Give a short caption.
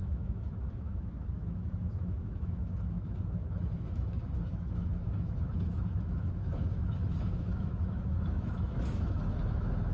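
Bristol RE bus's rear-mounted Leyland diesel engine running as the bus drives along, heard from inside the saloon.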